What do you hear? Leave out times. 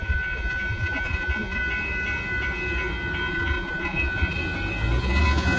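Railroad grade-crossing bells ringing steadily in a regular pulsing pattern.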